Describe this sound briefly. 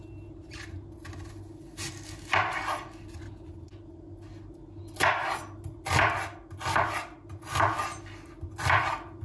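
Chef's knife cutting a raw onion on a bamboo cutting board.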